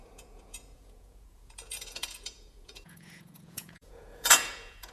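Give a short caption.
Small metal bolts and spacers clinking as they are picked up and handled over a diamond-plate metal surface: scattered light clicks.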